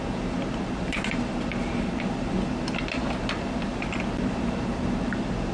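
Light clicks and taps of a small white plastic toy seesaw and its parts being handled in the fingers. A quick cluster of clicks comes about a second in, then scattered single taps around the middle.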